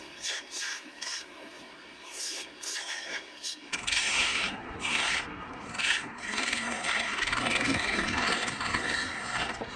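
A woodturning chisel cutting and scraping a spinning wooden baluster on a lathe. Short scraping strokes come first, then from about halfway a longer, steady cut that stops near the end.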